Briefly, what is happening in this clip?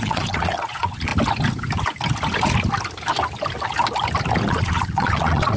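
River water lapping and splashing against the hull of a small wooden canoe in uneven, irregular slaps.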